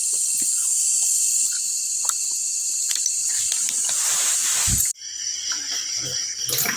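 Night insects keep up a steady, high-pitched chirring with a few sharp clicks over it. About four and a half seconds in it cuts off suddenly, giving way to water sloshing as a hand stirs live river prawns in a plastic basin.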